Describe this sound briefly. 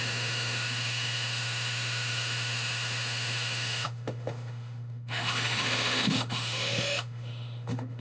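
Cordless drill boring small lubrication holes through the skirt of a Suzuki RM125 two-stroke piston. The motor runs in several separate bursts, each spinning up with a rising whine.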